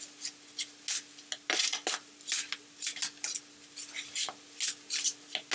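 A deck of oracle cards being shuffled by hand: irregular sharp snaps and riffling rustles of card stock, with a faint steady hum underneath.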